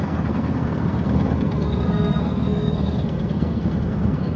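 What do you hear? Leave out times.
Motorcycle engine running steadily while riding through slow city traffic, mixed with the rush of wind and road noise.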